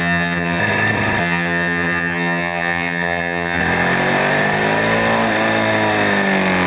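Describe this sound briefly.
Motorcycle engine heard from a camera mounted on the bike, its pitch rising and falling again and again as the rider accelerates and eases off through bends, over a steady rush of wind.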